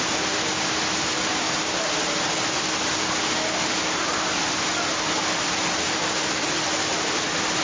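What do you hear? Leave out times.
Steady rush of falling water from a pond water feature, with a low steady hum underneath.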